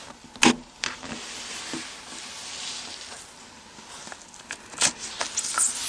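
Sharp plastic clicks, the loudest about half a second in and another about four and a half seconds in, with small handling noises and a faint hiss between: a plastic pry tool levering the clips of a Nokia N81's gaming key assembly loose and the opened phone being handled.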